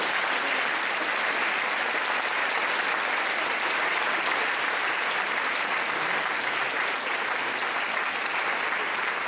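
Audience applauding, dense steady clapping.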